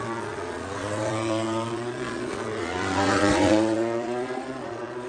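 MotoGP race motorcycle engines revving, their pitch rising and falling, loudest at about three and a half seconds in as a bike accelerates past.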